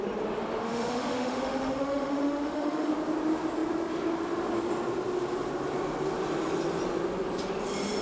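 Moscow Metro train pulling out along the platform and gathering speed: the steady noise of wheels on rail and running gear, with a whining motor tone that drifts in pitch and climbs again near the end.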